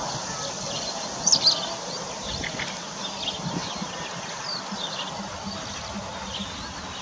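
Horses grazing close by, cropping and chewing grass, with birds chirping in the background and one louder chirp about one and a half seconds in.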